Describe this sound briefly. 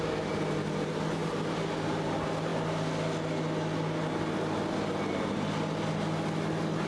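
Caterpillar D8 bulldozer's diesel engine running under load while pushing a large mass of snow with its blade.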